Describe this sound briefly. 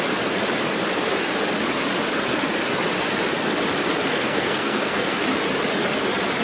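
Rocky mountain stream rushing steadily over stones.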